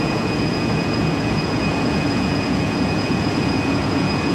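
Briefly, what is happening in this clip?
Loud, steady din of a cruise ship's engine room: the diesel generator engines and auxiliary machinery are running, with a constant high whine over the rumble.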